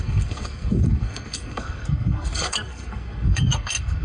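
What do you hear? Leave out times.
Steel hand tools on a truck's front hub: a breaker bar and socket being worked on the axle nut.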